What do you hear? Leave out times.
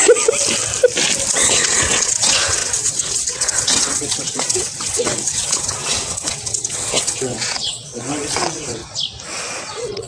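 Short, indistinct snatches of voices over a steady hiss, with scattered faint clicks and scuffs.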